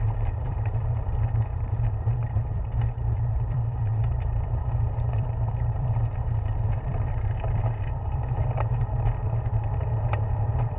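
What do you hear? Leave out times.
Bicycle tyres rolling over the planks of a wooden boardwalk, picked up through a handlebar-mounted GoPro: a loud, steady low rumble with scattered small clicks and rattles.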